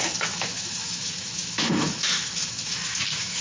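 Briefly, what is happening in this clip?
Food sizzling in a frying pan, a steady crackle.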